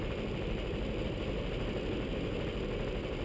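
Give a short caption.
Go-kart engine running hard, heard close up from the driver's seat.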